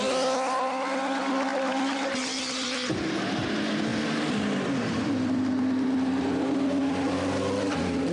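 Sport motorcycle engine held at steady high revs while the bike is ridden on its rear wheel, then dropping to a lower, steady pitch about two and a half seconds in.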